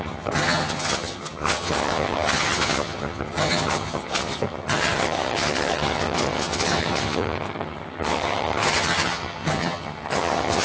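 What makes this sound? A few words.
fireworks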